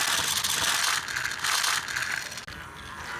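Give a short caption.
Battery-powered Trackmaster Thomas toy engine running along plastic track, its small motor and gears whirring and its wheels rattling. It swells louder and fades back several times as it goes.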